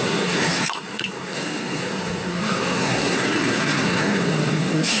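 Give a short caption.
Steady humming background noise.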